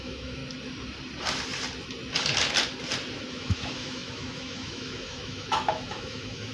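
A bag of flour being picked up and handled, giving two short rustles and a couple of light knocks and scrapes, over a faint steady hum.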